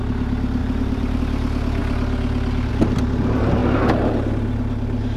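Mitsubishi Delica L300 turbo diesel engine idling steadily. About three seconds in a click and a short rolling rumble ending in another click: the van's sliding side door being unlatched and slid open.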